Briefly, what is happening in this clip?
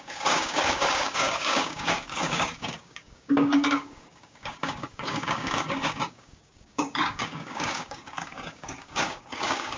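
Plastic freezer bags of frozen peas and sweet corn crinkling and rustling in stretches as they are handled and clipped shut. A brief low tone.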